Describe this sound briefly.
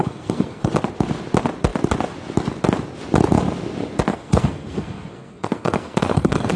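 Aerial fireworks barrage: shells launching and bursting in quick succession.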